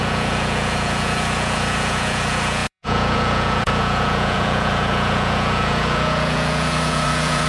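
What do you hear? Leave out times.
Coleman PowerMate portable generator's Subaru engine running steadily with no load, loud and even.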